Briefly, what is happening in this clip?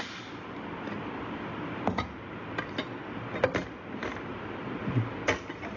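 Stainless steel tiffin lunch box being taken apart.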